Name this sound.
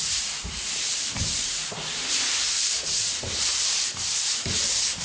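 drywall sander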